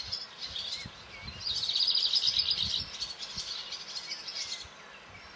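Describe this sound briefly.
Birdsong.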